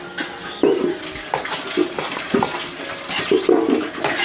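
Water splashing, then a scatter of hard clinks and knocks from objects moving in a water-filled container, the sharpest about half a second in.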